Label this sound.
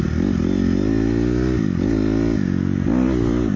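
engine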